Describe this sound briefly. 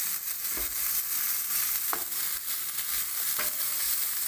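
Chicken, onion and capsicum frying in oil in a pan, a steady sizzle, while being stirred.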